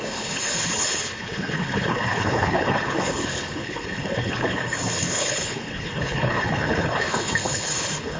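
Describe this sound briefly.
Scuba diver breathing through a regulator underwater.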